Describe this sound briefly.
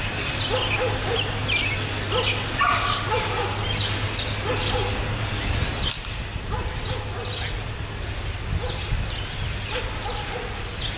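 Songbirds chirping and singing, many short quick calls, over a low steady rumble.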